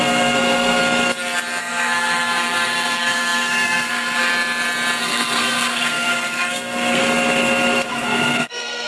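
Jointer running at a steady whine, planing an angled face on a glued-up wooden block. It cuts off sharply about eight and a half seconds in, leaving a quieter steady hum.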